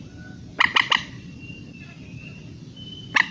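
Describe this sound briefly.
Common moorhen calling.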